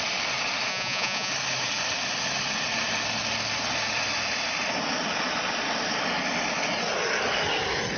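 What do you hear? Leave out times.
Brazing torch flame burning with a steady rushing hiss while a liquid line filter drier is brazed into the refrigerant line.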